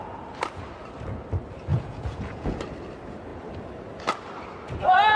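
Badminton rackets striking a shuttlecock during a doubles rally: sharp smacks, the loudest about two-thirds of a second in and again just after four seconds, with softer hits and thuds of footwork between. About five seconds in comes a short, high, wavering squeal.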